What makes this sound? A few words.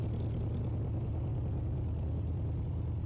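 car engine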